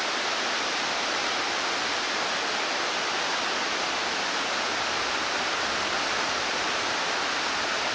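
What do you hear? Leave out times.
Steady rushing of a swollen, fast-flowing river.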